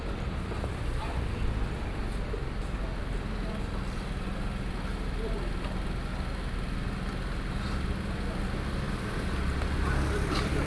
Heping St., Zhubei Station - Zhubei Station
Station entrance, Zoom H4n+ Soundman OKM II
Hsinchu County, Taiwan, 24 September 2013